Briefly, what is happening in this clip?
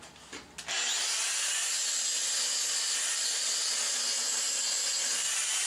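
A few handling clatters.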